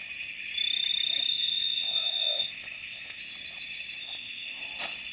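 Night chorus of frogs and insects: a steady high chirring, with a loud single high call held for about two seconds near the start. A sharp click comes near the end.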